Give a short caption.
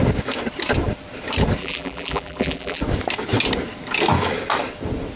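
Socket ratchet clicking in uneven runs as the crankshaft of a VAZ 8-valve engine is turned over by hand, rotating a freshly fitted timing belt to check the timing marks.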